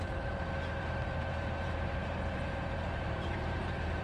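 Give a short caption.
Fendt 211 P vineyard tractor running steadily while working a Spedo Dual weeder with powered discs, a constant engine hum with a steady high whine over it.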